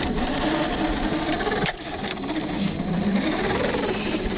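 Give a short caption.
Electric drive motors and geartrains of 1/10-scale RC Land Rover Defender 90 crawler trucks whining under load on dirt, the pitch rising and falling with the throttle.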